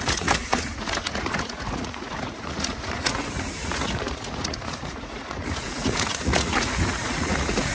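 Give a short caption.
Mountain bike riding fast down a dirt forest singletrack: continuous rushing tyre and trail noise with frequent rattles and knocks from the bike over roots and bumps.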